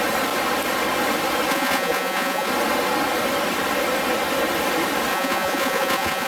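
Steady drone of a tour boat's engine, held at an even pitch, over the rushing noise of the waterfall and churning water.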